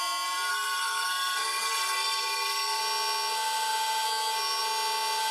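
Vintage lathe running under an electric motor driven by a VFD through a belt: a steady whine of several tones that climbs slightly in pitch as the drive is stepped up toward 40 Hz and the spindle speeds up from about 150 toward 190 rpm.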